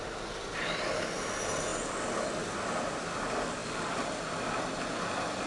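Seat-and-guide machine spindle spinning up about half a second in with a rising whine, then running steadily as a half-inch reamer cuts a valve guide bore in a small-block Chevrolet cylinder head.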